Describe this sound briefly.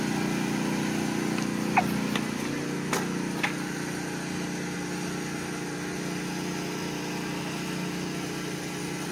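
An engine running steadily.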